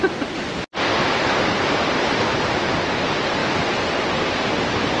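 Small waves washing steadily onto a sandy beach and rocks, an even surf hiss, following a brief laugh and a short cut to silence about a second in.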